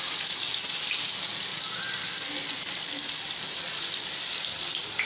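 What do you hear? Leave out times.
Hot oil sizzling steadily around egg-coated chicken kebabs in a pan, with small crackles as beaten egg is trickled from the fingers into the oil to form a lacy egg net.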